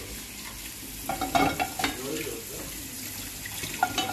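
Bulgur being stirred in a frying pan of hot oil and tomato paste: a spoon scraping and knocking against the pan over a light sizzle, with sharp knocks about one and a half seconds in and again near the end.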